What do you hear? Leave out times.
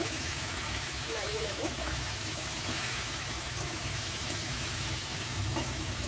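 Chopped vegetables frying in hot oil in a metal kadai, giving a steady sizzle, with a metal spatula now and then stirring them and scraping the pan.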